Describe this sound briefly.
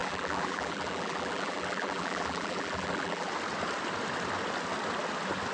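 Mountain river flowing: a steady, even rush of water.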